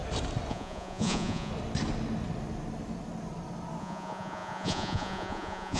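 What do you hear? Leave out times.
About six sharp bangs at uneven intervals.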